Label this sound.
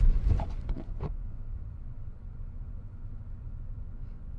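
car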